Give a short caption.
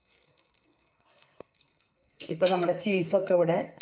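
A woman speaking.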